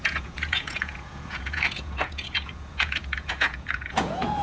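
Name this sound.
toy truck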